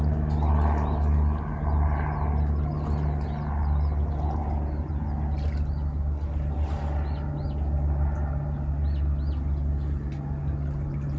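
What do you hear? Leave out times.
Steady low engine drone, with water splashing now and then.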